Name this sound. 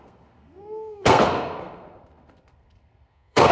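pistol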